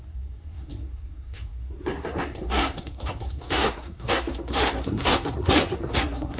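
Rotary cutter run along a metal ruler, its blade slicing through copy paper: a run of short strokes, about two a second, starting about two seconds in.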